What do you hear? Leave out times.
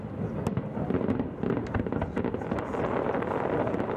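Fireworks display.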